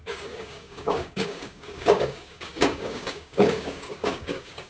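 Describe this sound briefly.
Gloved hands kneading and scrubbing a fishing net in a plastic basin of tung oil mixed with gasoline, irregular rubbing and sloshing strokes of uneven loudness. The net is being worked so its twine soaks up the oil.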